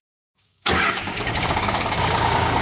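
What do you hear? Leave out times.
Tractor engine sound running steadily.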